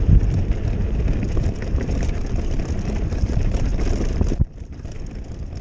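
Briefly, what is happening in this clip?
Mountain bike descending a dirt forest singletrack at speed: a steady rush of wind and tyre noise, with the rattle of the bike and sharp knocks as it runs over stones and roots.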